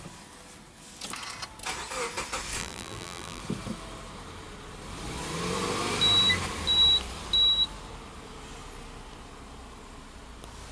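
Subaru Legacy 2.0i's flat-four boxer engine starting: after a few clicks and knocks, it cranks, catches about five and a half seconds in and revs up, then settles into a steady idle. Three short high beeps of the car's door-open warning chime sound as it catches.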